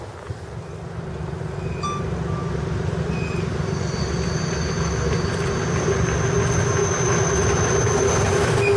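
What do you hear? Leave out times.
ALn 663 diesel railcar approaching and passing close.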